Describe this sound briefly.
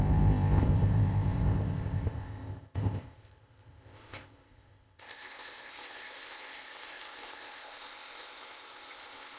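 Potatoes and onions sizzling as they fry in oil in a pan.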